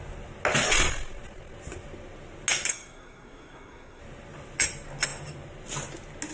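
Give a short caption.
A metal spoon scraping the white pith and seeds out of a halved bitter gourd and knocking against a wooden cutting board.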